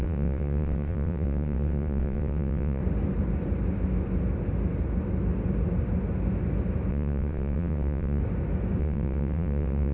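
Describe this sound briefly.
Ferry under way at sea: a steady deep drone of the ship's engines with a constant hum, over the rush of water foaming along the hull.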